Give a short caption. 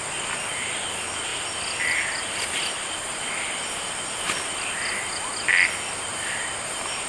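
Night chorus of frogs and insects.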